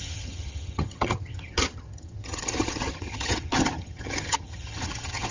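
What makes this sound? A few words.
plastic bag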